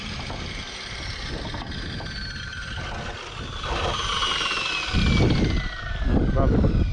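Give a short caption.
A machine motor running.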